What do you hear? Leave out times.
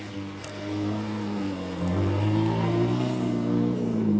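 2008 Mitsubishi Lancer Evolution X's turbocharged 2.0-litre four-cylinder, running through an aftermarket catback exhaust and downpipe, revving up and down again and again as the car drifts through snow.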